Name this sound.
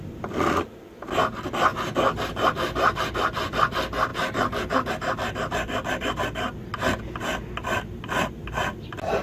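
rasp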